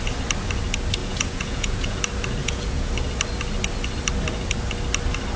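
Rapid, light, uneven ticking, about four ticks a second, over a faint steady hum.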